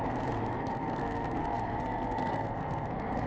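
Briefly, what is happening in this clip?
Steady engine drone and road noise inside the cab of a semi truck cruising at about 55 mph on the highway.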